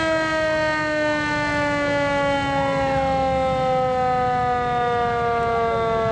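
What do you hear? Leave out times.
A vintage fire truck's roof-mounted siren winding down, its loud wail sliding slowly and steadily lower in pitch, over a low rumble.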